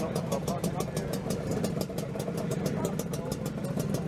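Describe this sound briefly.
Several Vespa scooter engines running at idle, a steady low drone with a rapid, even ticking, under the chatter of a crowd.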